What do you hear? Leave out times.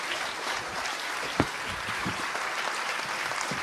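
Audience applauding.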